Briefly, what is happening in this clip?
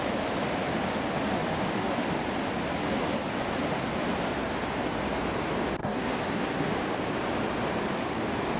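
Waterfall and the rocky stream below it rushing steadily, a dense, even sound of falling water.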